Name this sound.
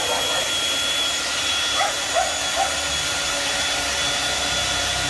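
power tool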